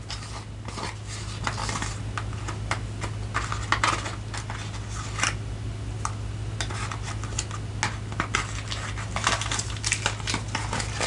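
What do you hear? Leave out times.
Hard parts of camera gear and its packaging being handled: irregular small clicks, taps and light clatters, some in quick clusters, over a steady low hum.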